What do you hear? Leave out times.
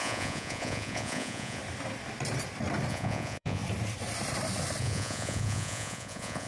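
Mercedes-Benz Econic refuse truck with a Faun Variopress body running at the kerb with a steady hum, while its rear bin lifters tip wheelie bins.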